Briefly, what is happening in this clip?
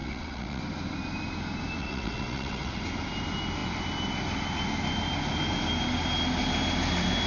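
Czech-built 'Nurek' diesel-electric locomotive pulling a passenger train away from a standstill under power.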